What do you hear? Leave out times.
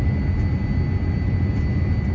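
Jet airliner cabin noise beside the wing of a Boeing 787-8: a steady low rumble of its Rolls-Royce Trent 1000 engines and the airflow, with a thin steady whine above it.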